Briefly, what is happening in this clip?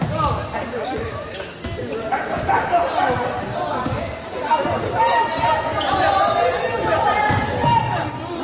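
Basketball being dribbled on a hardwood gym floor, with players' and spectators' voices echoing in the large hall.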